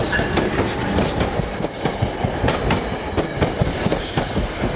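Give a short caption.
NJ Transit commuter train with MultiLevel coaches approaching, its rumble growing steadily louder.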